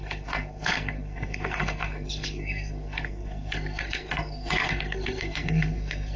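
Computer keyboard typing: a run of irregular keystrokes, some louder than others, over a faint steady hum.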